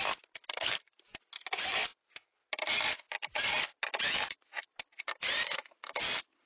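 Screwdriver backing out the screws of a TV's plastic rear cover, heard as about a dozen short mechanical bursts with brief gaps between them.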